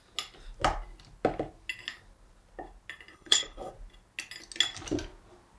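A 24mm open-ended steel spanner clinking and knocking against the brass valve fitting of a Kranzle M2000 trigger gun as the tight fitting is worked loose. The clinks come irregularly, roughly ten of them, some ringing briefly.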